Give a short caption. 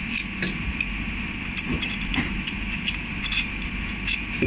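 Scattered light metallic clicks and taps of an Allen key and small screw hardware against a metal M-LOK handguard as a hand stop is fitted and tightened.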